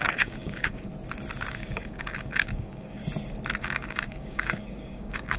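Plastic hollow-lattice 3x3 puzzle cube being twisted by hand: an irregular run of quick plastic clicks and clacks in several clusters.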